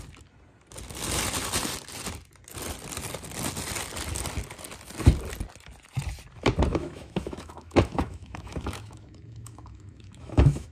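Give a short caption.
Paper and plastic takeout bags rustling and crinkling as they are handled and opened, with a few sharp knocks in between.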